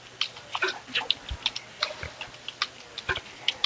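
Computer keyboard being typed on: faint, irregular key clicks, several a second.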